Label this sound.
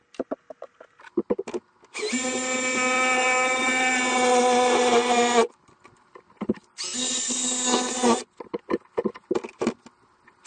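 jigsaw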